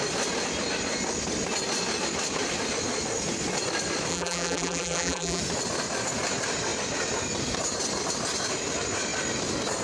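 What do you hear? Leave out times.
Norfolk Southern manifest freight train passing close by, its covered hoppers and tank cars rolling past in a steady loud rumble with a constant rapid clacking of wheels over the rail joints.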